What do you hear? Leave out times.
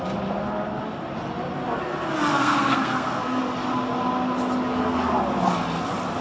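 Endurance race cars passing one after another at speed, each engine note dropping in pitch as it goes by.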